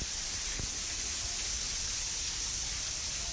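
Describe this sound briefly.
Water falling in thin streams from the ledge of an artificial rock grotto into the pool below, a steady rushing hiss.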